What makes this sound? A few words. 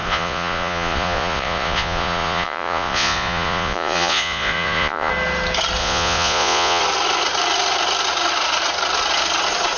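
grinding mill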